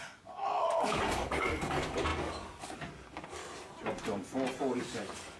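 A man groaning and gasping under the strain of a heavy leg-press set at 550 lb, with a loud heavy thump about half a second in and more strained vocal sounds near the end.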